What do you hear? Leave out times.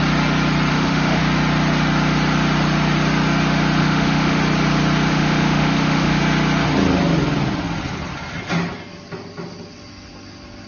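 Portable generator engine running steadily on biogas.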